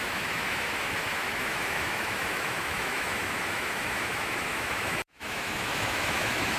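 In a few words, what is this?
water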